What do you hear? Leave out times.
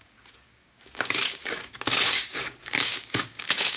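Hands kneading and squeezing slime: first a teal foam slime worked in a glass bowl with dense crackling and squishing.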